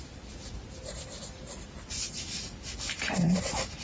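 Pencil sketching lightly on paper: faint, scratchy strokes. A brief low sound stands out a little under three and a half seconds in.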